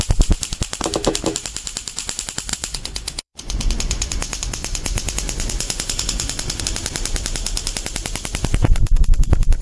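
Mini spark-gap Tesla coil running, a fast, even crackle of sparks at about ten snaps a second. It cuts out briefly about a third of the way in and gets clearly louder near the end.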